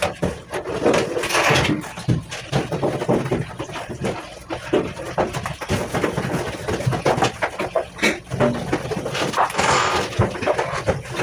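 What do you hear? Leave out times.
Irregular knocks, clicks and scraping as the metal parts of a gas stove's oven are taken out and handled for cleaning.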